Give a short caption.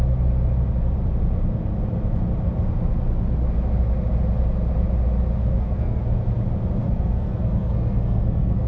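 Scania P410 truck's diesel engine running under way, a steady low hum whose pitch steps up and down several times as engine speed changes.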